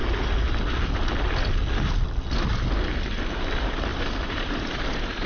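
Wind rumbling over the microphone of a chest-mounted action camera on a mountain bike rolling downhill over packed snow, with the tyres and bike noise underneath. A couple of brief knocks come about two and two and a half seconds in.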